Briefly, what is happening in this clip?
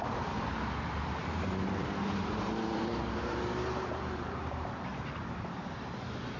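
Road traffic noise.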